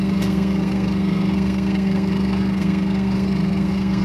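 Diesel engine of a Scania N230UD double-decker bus idling, heard from inside the lower deck as a steady, unchanging low drone.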